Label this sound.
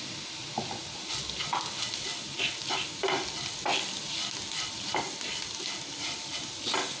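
frying pan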